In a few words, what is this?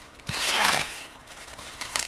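plastic sheeting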